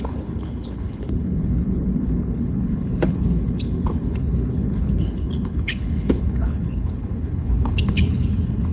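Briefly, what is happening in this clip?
Background murmur of voices with scattered sharp knocks and clicks.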